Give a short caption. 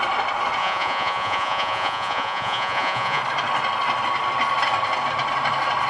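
OO gauge model Class 37 diesel's DCC sound decoder playing a steady English Electric diesel engine sound through the loco's small speaker as it runs slowly forward.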